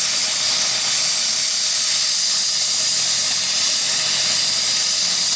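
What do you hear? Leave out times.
Ansat helicopter's twin turboshaft engines running on the ground with the main rotor turning: a steady turbine whine over a loud hiss and a low hum, unchanging throughout.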